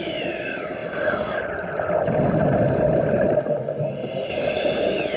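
A diver's breathing heard underwater: twice a wavering whine rises and falls, between stretches of rumbling bubbles, over a steady hum.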